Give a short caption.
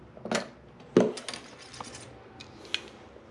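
Irregular clicks, clinks and knocks of hand tools and metal parts being handled while a shower valve's trim is worked on.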